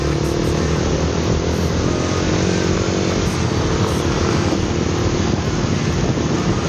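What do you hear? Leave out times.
Motorcycle engine accelerating on the move.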